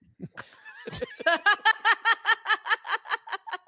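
A person laughing hard, a quick regular run of 'ha' pulses, about six a second, starting about one and a half seconds in. A short sharp knock just before it.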